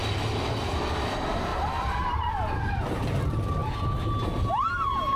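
Big Thunder Mountain Railroad's mine-train roller coaster running along its track, a steady low rumble heard from the front car. From about halfway in, pitched sounds that rise and fall, and then a held high tone, sound over the rumble.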